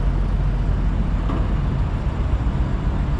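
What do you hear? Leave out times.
Road traffic.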